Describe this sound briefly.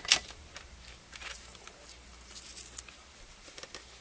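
Small clicks, taps and rustles of hands working a mini hot glue gun and a wooden clothespin.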